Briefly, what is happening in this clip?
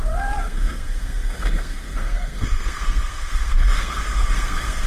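Plastic sleds sliding down a packed snow track: a steady low rumble and hiss of the sleds scraping over snow.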